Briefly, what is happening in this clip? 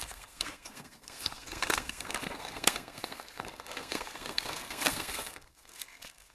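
Paper takeaway bag, cardboard food box and food wrappers being handled and opened, crinkling and rustling.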